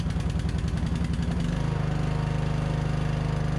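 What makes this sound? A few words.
lawn tractor engine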